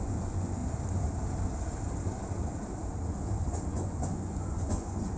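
Steam railway passenger carriage rolling slowly, heard from inside: a steady low rumble, with the wheels clicking over the rails a few times between about three and a half and five seconds in.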